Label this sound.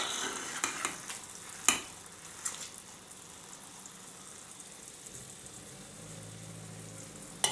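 spoon scraping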